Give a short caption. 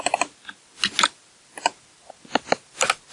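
Computer keyboard typing: soft, irregular keystrokes, some in quick runs of several, with short pauses between.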